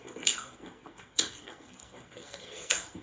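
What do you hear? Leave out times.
Eating by hand: wet chewing and lip smacks, with fingers squishing rice and curry on the plate, in many short irregular clicks.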